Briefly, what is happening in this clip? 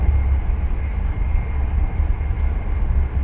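Steady low rumble of a moving train heard from inside the carriage.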